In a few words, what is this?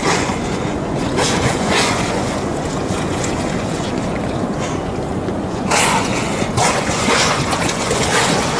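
water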